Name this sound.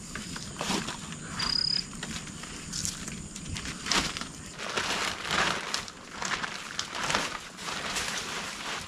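dry leaves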